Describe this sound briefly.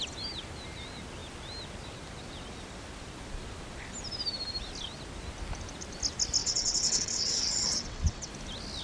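Countryside ambience.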